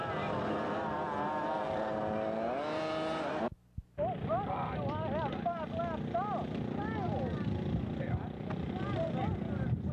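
Go-kart engine running at a steady pitch, then climbing in pitch about three seconds in as the kart accelerates. After a brief break, engine noise continues mixed with short rising-and-falling revs.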